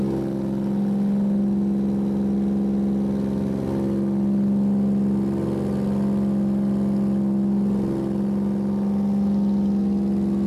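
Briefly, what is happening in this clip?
Single-engine propeller plane's engine and propeller droning steadily at cruise power, heard from inside the cockpit as a loud, even hum with a strong low tone.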